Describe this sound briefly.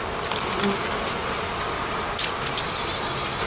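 Honeybees buzzing steadily around an open hive.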